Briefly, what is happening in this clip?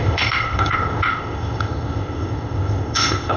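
A wooden spatula taps and scrapes chopped onion out of a glass bowl into a nonstick frying pan.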